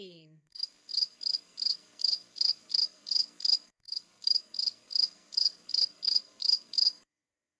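Cricket chirping: evenly spaced short high chirps, about three a second, over a faint low steady hum. They break off briefly about four seconds in and stop about a second before the end.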